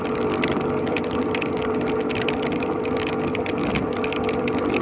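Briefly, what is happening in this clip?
Motorcycle engine running steadily at cruising speed.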